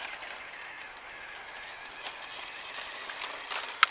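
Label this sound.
RC toy motor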